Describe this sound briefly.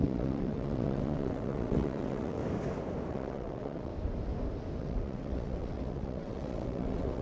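Surf and breaking waves with wind buffeting the microphone.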